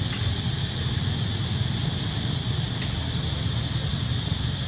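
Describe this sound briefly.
Steady outdoor background noise: a low rumble with a steady high-pitched hiss above it, and no distinct calls or voices.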